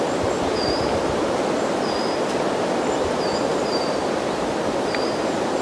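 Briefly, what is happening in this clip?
A steady, faint rustling hiss of a pine forest.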